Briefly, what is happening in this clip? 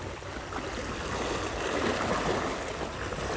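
Sea waves washing and breaking against shoreline rocks: a steady wash that swells and eases.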